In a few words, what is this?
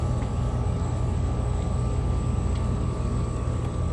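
lawn mower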